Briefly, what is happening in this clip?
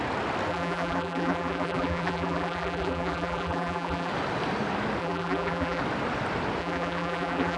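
Steady rushing noise of wind and moving river water at a constant level.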